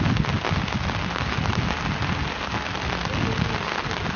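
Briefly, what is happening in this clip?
Rain falling steadily, with scattered sharp taps of drops landing close by, under irregular low rumbling swells.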